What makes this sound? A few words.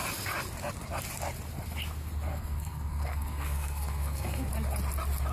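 dog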